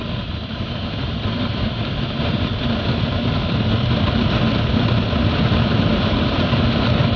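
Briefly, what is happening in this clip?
Motorcycle on the move.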